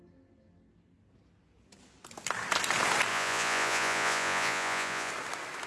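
The last held chord of a male vocal ensemble fades away. After a short pause an audience breaks into applause about two seconds in; the applause is the loudest sound and starts to die down near the end.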